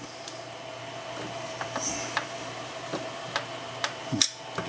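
Small electric screwdriver running steadily as it backs a screw out of the computer's metal shield plate, with a few light clicks and a louder knock about four seconds in.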